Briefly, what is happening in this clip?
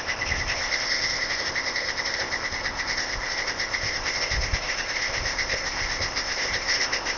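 Mamod Double Fairlie live-steam model locomotive running, with a continuous hiss of escaping steam carrying steady high whistling tones.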